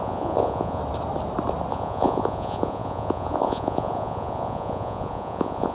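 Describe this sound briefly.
Tennis ball struck by racket strings and bouncing on a hard court during points.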